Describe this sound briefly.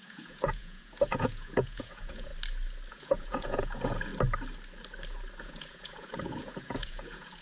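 Underwater ambience picked up through a camera housing on the sea floor.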